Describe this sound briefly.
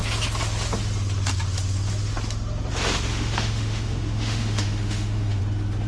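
Side-by-side UTV engine running steadily as the machine drives along a rough woods trail, with scattered knocks and rattles from the ride.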